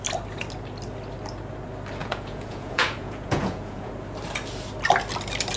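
Milk poured from a plastic bottle into a glass jug of cracked eggs, with a few bumps and knocks. From about four and a half seconds in, a wire whisk beats the eggs and milk, clinking rapidly against the glass jug.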